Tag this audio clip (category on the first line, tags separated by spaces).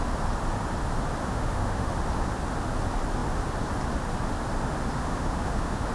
Soundscapes > Nature
raspberry-pi nature sound-installation phenological-recording weather-data modified-soundscape artistic-intervention natural-soundscape Dendrophone soundscape data-to-sound alice-holt-forest field-recording